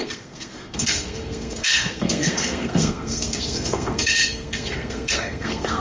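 Metal kitchen tongs clinking against a metal baking tray and oven rack: a string of sharp, irregular clinks, some ringing briefly.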